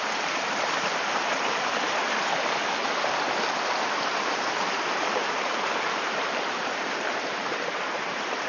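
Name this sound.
stream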